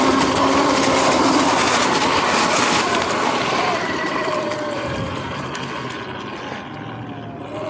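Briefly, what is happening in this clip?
Sur-Ron X electric dirt bike's motor and belt drive whining while riding.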